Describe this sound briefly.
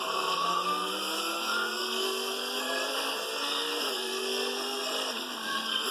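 Racing car engine revving, its pitch rising and falling in long slow glides.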